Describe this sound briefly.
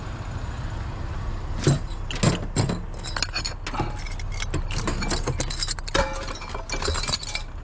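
Truck engine running steadily.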